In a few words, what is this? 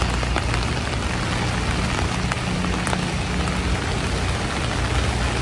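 rain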